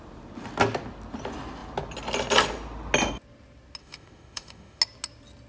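Glassware handled on a table, with a run of clinks and knocks. After a sudden change in the sound about three and a half seconds in, a few light, sharp ticks follow as white powder is tipped from a glass jar onto a taped glass plate.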